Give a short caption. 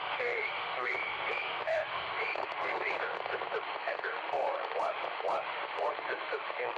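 Handheld 2 m FM transceiver's speaker receiving a distant repeater after the call is unkeyed.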